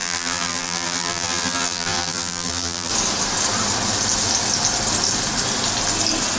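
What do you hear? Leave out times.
Slices of chilli-masala-coated seer fish frying in hot coconut oil.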